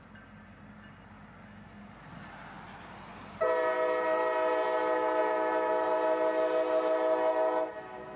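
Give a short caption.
Diesel freight locomotive's air horn sounding a several-note chord in a long blast, a short blast and another long blast.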